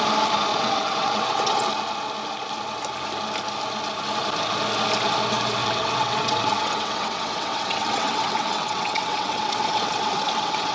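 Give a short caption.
Grifo electric tomato and pepper paste machine running steadily: its motor hums while wet pulp is pressed through the sieve, giving a watery, pump-like sound.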